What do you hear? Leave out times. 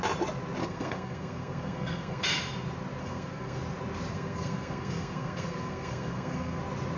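A steady mechanical motor hum with several fixed tones, like a kitchen fan.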